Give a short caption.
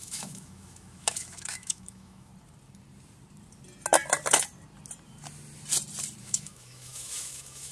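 Stainless steel bowl and utensils clinking and clattering as food is handled.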